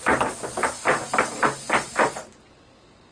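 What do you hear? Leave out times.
Hexapod robot walking.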